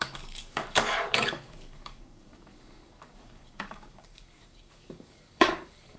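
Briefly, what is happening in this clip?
Handling noise from a portable Sony reel-to-reel tape recorder being taken out of its cloth carrying case: scattered clicks, knocks and rustling.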